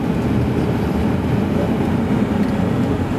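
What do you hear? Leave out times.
Steady rumble in the cabin of a Boeing 757 taxiing: the engines at idle and the aircraft rolling along the taxiway.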